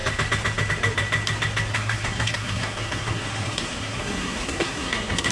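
Eggs being cracked with a knife blade against a steel mug, a few short sharp taps, over a steady low motor hum.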